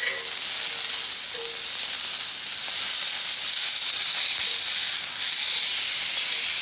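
Kingfish steak sizzling in olive oil on a ridged grill plate, a steady hiss that swells louder about halfway through, with a short tap about five and a half seconds in.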